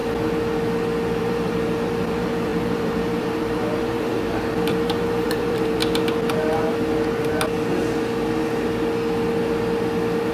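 Steady machine hum with one constant mid-pitched tone, as from shop equipment running. A few light metallic clicks come between about four and a half and seven and a half seconds in, as a steel rule and awl are handled on a metal table.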